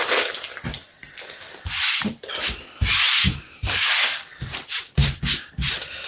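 Hands rubbing and brushing across a surface while items are handled, in a series of short scraping strokes, the longest ones about two to four seconds in.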